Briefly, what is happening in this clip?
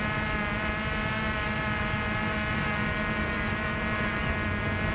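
WLtoys V303 quadcopter drone's motors and propellers whining loudly and steadily, heard close through its onboard camera. Several whining tones drift up and down a little as the rotors change speed.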